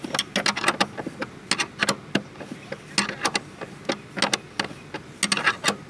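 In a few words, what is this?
wrench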